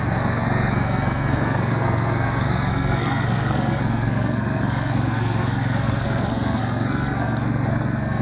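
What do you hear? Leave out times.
Riding lawn mower engine running steadily and loud as the mower is driven across the lawn.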